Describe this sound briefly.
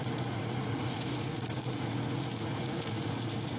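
A small piece of bacon sizzling in hot fat in a non-stick pan.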